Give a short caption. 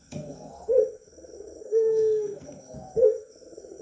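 Barbary dove (ringneck dove) cooing in its bowing display.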